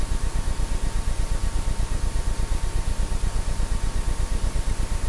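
A steady low hum that throbs fast and evenly, about ten pulses a second, with a faint steady high tone over an even hiss.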